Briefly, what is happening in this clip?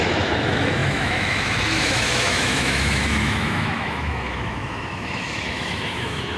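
Street traffic.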